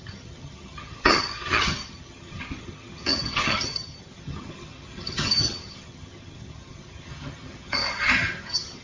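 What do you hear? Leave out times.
A cat sliding down wooden stairs on its back, its body bumping onto one step after another.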